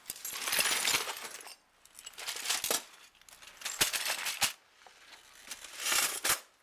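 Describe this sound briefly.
Objects being rummaged through in plastic storage bins: rustling and clattering in uneven bursts with a few sharp clicks.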